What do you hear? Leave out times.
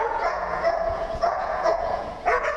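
Several small dogs yapping and barking excitedly over one another.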